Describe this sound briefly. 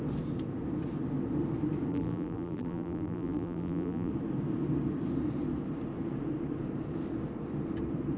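Steady tyre and road noise, with some wind, heard inside the cabin of a Mercedes EQB 350 4MATIC electric SUV cruising on a damp road. There is no engine note. A few brief faint ticks come through now and then.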